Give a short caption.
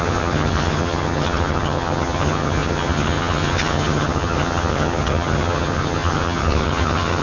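Steady rush of whitewater pouring out of an open dam's gates and churning over rocks close by, a deep even roar with a few faint ticks.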